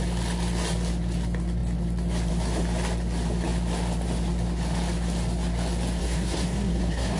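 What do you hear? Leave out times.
Plastic packaging crinkling and rustling in irregular handfuls as a grey poly courier bag is torn and pulled open and a clear plastic bag is drawn out, over a steady low hum.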